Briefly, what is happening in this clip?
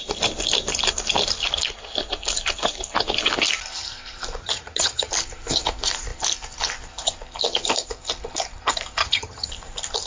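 Close-miked mouth sounds of a person biting and chewing soft layered sponge-cake sandwiches. The bites, chews and smacks come thick and fast, a dense run of short clicks.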